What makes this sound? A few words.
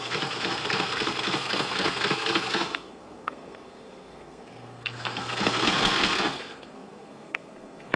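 sewing machine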